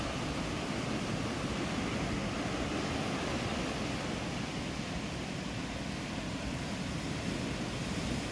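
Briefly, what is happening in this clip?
Large ocean waves breaking and washing up a sand beach, a steady loud wash of surf, with wind on the microphone.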